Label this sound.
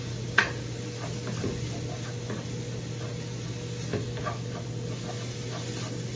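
frying pan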